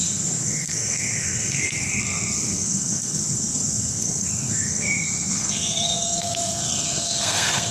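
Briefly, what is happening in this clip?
Knife strokes chopping rolled pasta dough against a wooden board.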